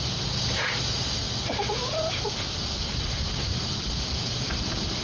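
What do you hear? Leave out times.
Steady high insect drone of summer woods.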